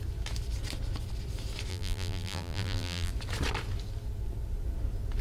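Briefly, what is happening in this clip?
Plastic photocard sleeves and binder pages crinkling and rustling as cards are handled, in short crackles.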